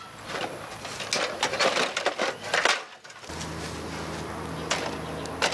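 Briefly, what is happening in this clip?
Shovel blade scraping and clanking against an Xbox 360's sheet-metal chassis in a rapid run of knocks and scrapes. After a cut, a few separate knocks follow over a steady low hum.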